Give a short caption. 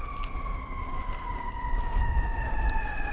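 A long siren-like tone, with a higher tone above it, gliding slowly and evenly down in pitch throughout, over a low rumble.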